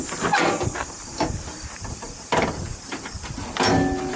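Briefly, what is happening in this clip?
Hood latch of a 1954 Buick Skylark being worked to release the hood.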